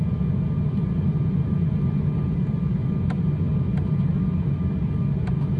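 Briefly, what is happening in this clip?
Steady cabin noise inside an Embraer 195 airliner on descent: a low rumble of airflow and its two GE CF34 turbofan engines, with faint steady high-pitched tones above it.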